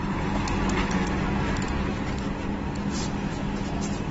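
Pen scratching faintly across paper in short strokes as words are written by hand, over a faint steady low hum.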